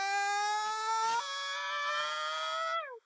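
A man's voice holding one long 'ah' that slides slowly upward in pitch, then jumps suddenly higher about one and a half seconds in, a deliberate shift into the next vocal register, and drops away with a short downward slide near the end.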